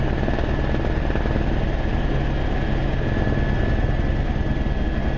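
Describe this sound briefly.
Écureuil helicopter in flight, heard from inside the cockpit: steady rotor and turbine noise, a deep hum with a thin high whine that comes and goes.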